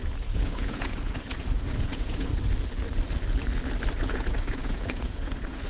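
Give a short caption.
Mountain bike riding down a rocky dirt trail: wind buffeting the microphone with a steady low rumble, and the tyres and bike rattling and crunching over dirt and rocks.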